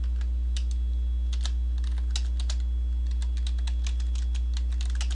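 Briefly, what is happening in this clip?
Typing on a computer keyboard: quick bursts of keystrokes with short pauses between, over a steady low hum.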